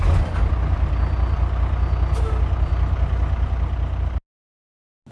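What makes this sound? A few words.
tractor engine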